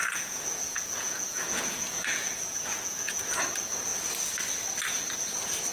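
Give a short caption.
Scattered small clicks and taps of test-lamp clip leads and wires being handled and fastened onto an air-conditioner control board's fan terminals.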